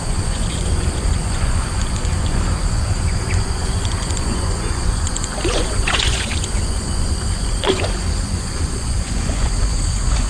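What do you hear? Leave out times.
A small fish splashing and sloshing at the water's surface a few times as it is played on an ultralight rod.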